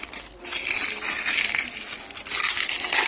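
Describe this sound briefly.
Tape-wrapped woven plastic sack being torn open by hand: ripping and crinkling plastic in a series of bursts.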